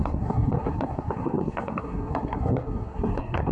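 Fireworks going off across a wide area: a dense, irregular string of bangs and pops, several a second, some sharp and some dull, with no break.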